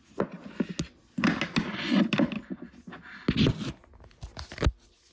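Handling noise: an irregular string of light knocks and clacks as hard objects are set down and moved about, with the phone camera itself being handled.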